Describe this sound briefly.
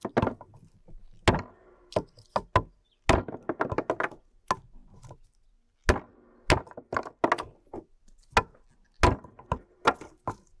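Hatchet chopping chunks of apple-tree trunk wood on a hardwood chopping block.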